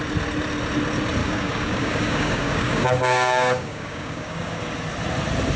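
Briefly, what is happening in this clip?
Model truck sound modules: a steady diesel-engine drone.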